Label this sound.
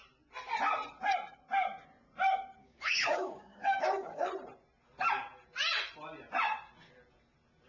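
dog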